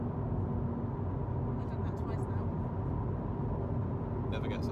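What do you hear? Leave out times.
Steady road and tyre rumble inside the cabin of a Honda e electric car at speed on a dual carriageway, with no engine note.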